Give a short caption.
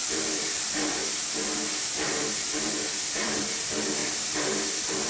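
Steam locomotive DD17 1049, a tank engine, standing and blowing off steam with a loud, steady hiss.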